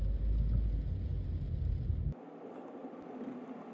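Car interior noise while driving: a loud low rumble that cuts off abruptly a little over two seconds in. A quieter steady drone with a faint hum follows.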